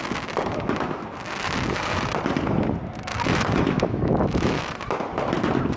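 Fireworks going off: a string of sharp bangs at irregular intervals, with stretches of hissing crackle between them.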